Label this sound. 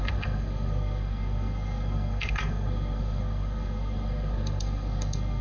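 computer clicks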